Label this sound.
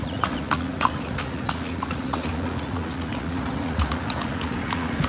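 horse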